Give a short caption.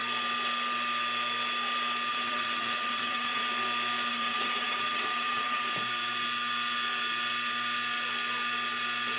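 Electric shop machine running steadily.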